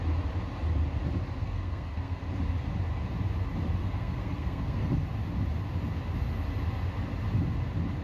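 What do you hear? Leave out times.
ONCF passenger train carriage running at speed, heard from inside: a steady low rumble of the wheels on the rails that does not let up.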